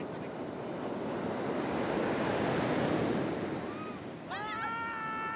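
Surf breaking on a pebble beach: a wave swells to its loudest about halfway through, then eases off. Near the end a person's voice calls out in one long held cry.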